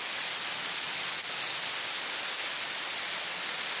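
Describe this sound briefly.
Small songbirds calling in the forest canopy: thin, high, short calls repeating throughout, with three louder clusters of quick falling notes.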